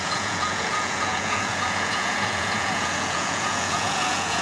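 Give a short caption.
Massey Ferguson 385 tractor's four-cylinder diesel running steadily under load while it drives a straw chopper (chamber machine) through wheat stubble. It is a constant engine drone with a steady high tone and machine noise on top.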